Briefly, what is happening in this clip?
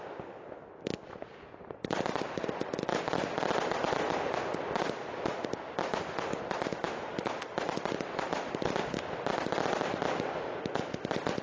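Fireworks batteries firing rapid bangs and bursts.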